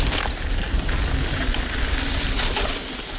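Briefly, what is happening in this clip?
Wind buffeting a helmet- or chest-mounted action-camera microphone while a mountain bike descends rough, rocky trail, with tyre noise and sharp knocks and rattles from the bike.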